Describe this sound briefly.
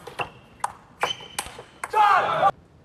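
Celluloid/plastic table tennis ball knocking back and forth off rubber bats and the table in a rally, a quick run of sharp ticks, some with a short ringing ping.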